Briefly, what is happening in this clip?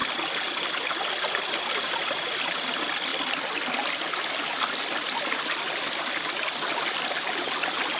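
Steady rush of running water, like a stream.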